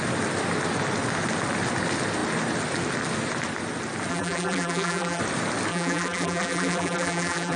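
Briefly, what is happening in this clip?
Rain falling steadily, a constant even hiss.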